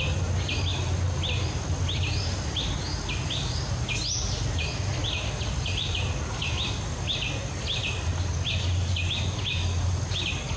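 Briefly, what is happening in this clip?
Natural ambience.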